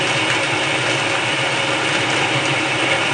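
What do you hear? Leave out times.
South Bend 11 metal lathe running steadily with a boring bar cutting inside the bore of a thick steel plate.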